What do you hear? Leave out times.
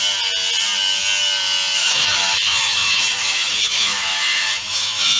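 Handheld die grinder running with its bit grinding on the sharp corners of wooden roost bars, rounding them off; the motor's whine wavers as the bit bites into the wood.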